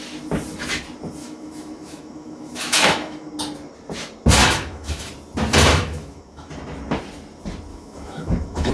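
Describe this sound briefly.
A series of sharp, irregularly spaced knocks and clanks of a sheet-metal electrical panel cover being handled and taken off.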